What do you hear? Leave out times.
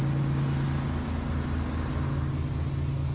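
Heavy truck's diesel engine running steadily at raised idle, around 1,000 rpm, during a parked DPF regeneration, started because the particulate filter's soot level is high.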